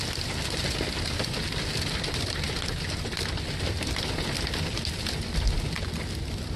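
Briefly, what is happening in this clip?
Wintry precipitation of snow and graupel pattering.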